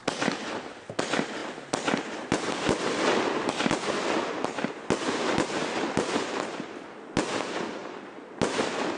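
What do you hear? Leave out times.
A 200-shot, 30 mm (1.2-inch) compound fireworks cake firing.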